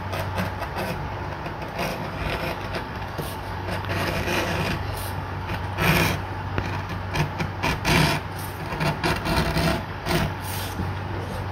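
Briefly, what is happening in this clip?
Keen No. 3 edge beveler shaving the edge of a vegetable-tanned leather belt strap: a series of short, irregular scraping strokes as the blade pares a thin curl off the edge.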